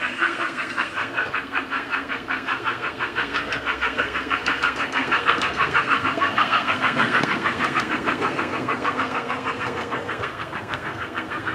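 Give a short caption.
Hornby GWR Dean Single model locomotive's Wheeltappers DCC steam sound through a small sugarcube speaker: an even rhythm of exhaust chuffs as it runs.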